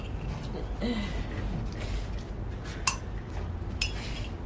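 A few sharp clinks and knocks, the loudest about three seconds in, over a steady low hum, with a faint voice murmuring about a second in.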